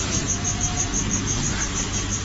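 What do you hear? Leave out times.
A cricket's steady, high, pulsing trill, with a few faint taps and rustles.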